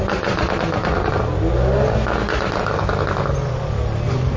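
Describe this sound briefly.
Car exhaust revving as an older Audi saloon pulls away, with two clusters of crackles. After a cut, a Mercedes-AMG C-Class coupé's engine runs low.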